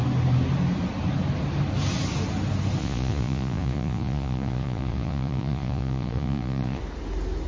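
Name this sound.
train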